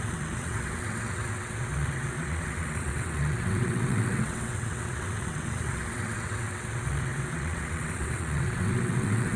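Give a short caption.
TIG welding arc on Monel 400 pipe running steadily at about 120 amps on a hot pass: an even hiss over a low hum.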